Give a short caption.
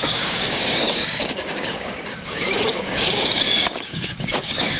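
Electric R/C monster trucks racing on dirt: a high motor and gear whine that rises several times as they accelerate, over a steady scrabbling noise from the tyres and chassis.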